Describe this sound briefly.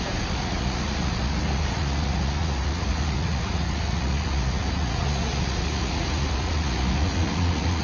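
Engines of a Thames Clipper river catamaran droning steadily under way, over a loud rush of water churned by the boat.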